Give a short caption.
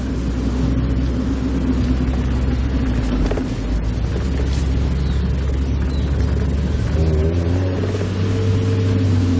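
Mazda Roadster's four-cylinder engine running under way, heard from inside the open-top cabin as a steady drone.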